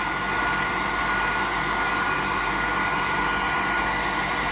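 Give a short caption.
Handheld electric hair dryer running steadily, blowing on a wet dog's coat: an even rush of air with a steady high whine through it.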